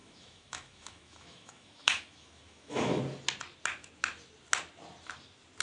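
Small metal parts of a Chinese B2 air rifle's trigger assembly clicking and tapping as hands fit a small screw into it, about eight sharp clicks in all, with a short scraping rustle about three seconds in.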